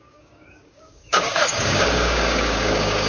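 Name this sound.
car engine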